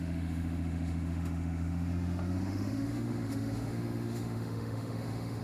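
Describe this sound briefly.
John Deere 8000-series tractor's diesel engine running steadily under load while pulling a tillage implement.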